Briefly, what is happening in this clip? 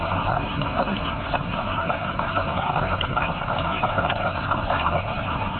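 Small garden stone-cascade water feature trickling steadily into a dish, with a faint steady low hum underneath.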